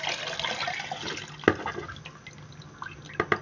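Coconut milk pouring and splashing through a plastic strainer into a bowl of liquid batter, tapering off after about two seconds. A few sharp knocks follow, one about halfway and several close together near the end.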